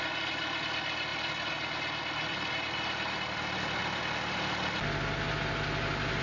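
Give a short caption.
UTB U651M tractor's diesel engine idling steadily.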